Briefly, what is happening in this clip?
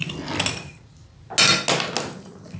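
Rusty metal parts of a CCTV camera housing scraping and clinking as the mounting bracket is worked out of the cylindrical housing. There are a few short bursts of scraping.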